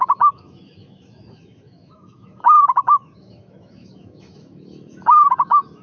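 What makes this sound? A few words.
zebra dove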